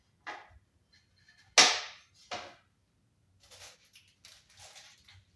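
Sharp knocks and clacks from handling a ceiling fan blade and its hardware: three separate hits in the first few seconds, the loudest about two seconds in, then faint small clicks and rustling.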